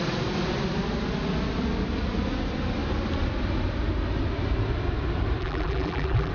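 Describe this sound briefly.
Large aircraft's engines as it passes close by.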